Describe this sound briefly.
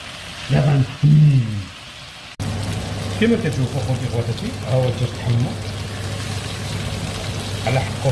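Marinated boneless chicken thighs frying in butter with a little oil in a non-stick pan, a steady sizzle.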